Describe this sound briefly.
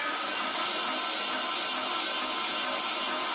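Crystalyte brushless hub motor spinning unloaded at low speed under controller power: a steady whir with a faint electric whine.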